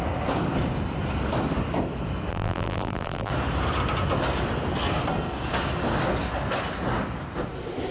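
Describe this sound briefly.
Railway carriage rolling slowly.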